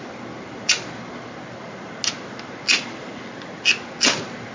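Hand-held flint spark striker snapped about five times, sharp scraping clicks a second or so apart, throwing sparks at fire-starter tinder that does not catch.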